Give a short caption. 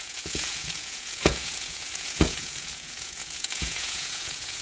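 Shrimp and vegetable fried rice sizzling in a frying pan as it is stirred and turned with a wooden spatula, with a steady hiss and irregular sharp knocks and scrapes of the spatula against the pan.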